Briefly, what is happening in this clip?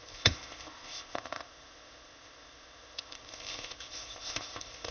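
Small clicks, taps and rattles of hand tools, wire and a fuse tap being handled during wiring work.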